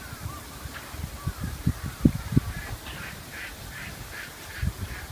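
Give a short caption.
Bird calls.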